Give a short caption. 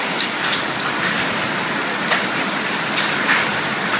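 Hail and rain beating on a sheet-metal roof: a steady hiss of rain with many scattered, sharp pings and clicks as hailstones strike the metal.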